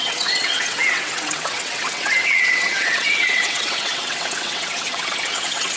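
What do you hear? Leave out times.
Running water trickling steadily, as of a small stream.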